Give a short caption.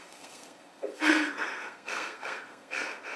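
A man's heavy, distressed breathing.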